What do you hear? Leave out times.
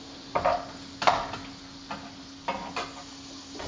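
A knife chopping green beans on a plastic cutting board, a quick run of sharp taps.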